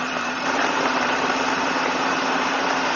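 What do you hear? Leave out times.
Triumph Tiger 800's three-cylinder engine running at a steady speed on the move, under a rush of wind noise on the camera's microphone.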